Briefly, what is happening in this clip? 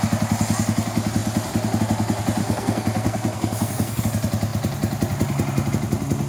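Yamaha R15 V3's single-cylinder engine idling through a Daytona short stainless full-system exhaust with no dB killer.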